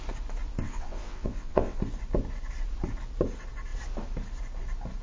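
Dry-erase marker writing on a whiteboard: a run of short, irregular marker strokes, a few a second, with a sharper click near the end.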